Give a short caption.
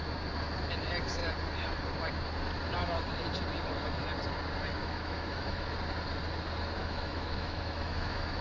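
Steady road noise of a car driving along.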